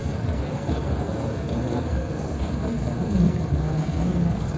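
Steady low rumble of a running engine under a general background din.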